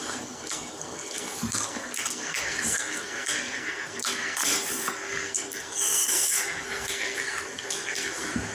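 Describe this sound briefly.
Close-up mouth sounds of eating goat meat curry by hand: wet smacking and chewing clicks.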